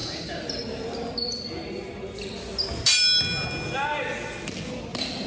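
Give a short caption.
Basketball bouncing on a gym floor in play, with players' voices and shouts echoing in a large hall.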